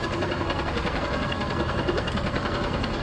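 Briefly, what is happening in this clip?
Small boat's engine running steadily in gear at tick over, a fast, even pulse of firing strokes.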